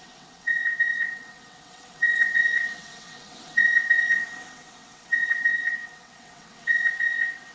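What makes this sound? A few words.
beeper collar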